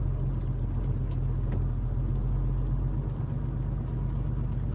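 Semi truck's diesel engine running with a steady low rumble, heard from inside the cab while the truck creeps slowly out of the lot.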